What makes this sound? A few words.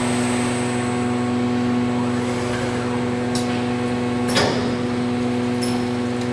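assembly robot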